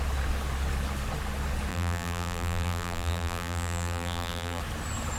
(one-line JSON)
{"title": "Chastre, Belgique - Orne river", "date": "2016-06-19 18:45:00", "description": "The quiet Orne river, recorded in the woods near the town hall of the small city called Chastre.", "latitude": "50.61", "longitude": "4.64", "altitude": "130", "timezone": "Europe/Brussels"}